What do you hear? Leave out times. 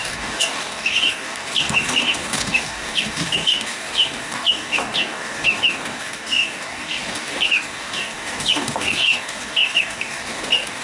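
Three-week-old chicks peeping continuously.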